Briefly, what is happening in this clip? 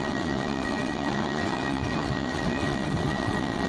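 Newag Griffin electric locomotive pulling out with its train: a steady low rumble.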